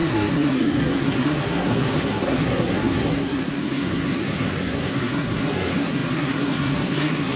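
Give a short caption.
Ship's engine-room machinery running steadily: a constant mechanical hum with a steady drone under it.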